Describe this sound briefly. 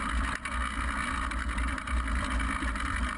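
Downhill mountain bike ridden down a stony dirt trail, heard from a camera mounted on the bike: a steady low rumble of wind and knobby tyres over gravel, with constant fine rattling.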